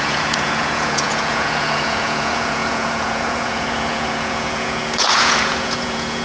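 Outdoor street ambience through a camcorder microphone: a steady hiss with a constant low hum. About four and a half seconds in, a sudden short rush of noise fades away within half a second.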